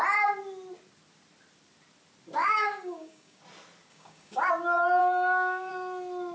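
Domestic cat yowling three times, a territorial caterwaul aimed at another cat outside. The first two yowls fall in pitch and last about a second each; the third, about two seconds long, is held steady before dropping at the end.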